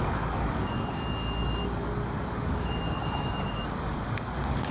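Two steady high-pitched warning beeps, each about a second long and a second apart, from a stopped Sirietto tram with its doors open, over the steady low hum of the tram and street. A few sharp clicks near the end.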